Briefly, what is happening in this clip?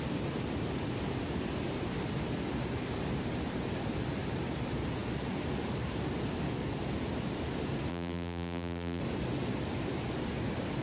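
Swollen, muddy stream water rushing over stepped rock ledges and pouring over a waterfall's lip: a steady, dense rush of white water in spate with runoff.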